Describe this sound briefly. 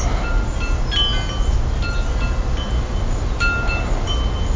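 Wind chimes ringing faintly: irregular, scattered tinkling notes at several different pitches, each fading away, over a low steady background rumble.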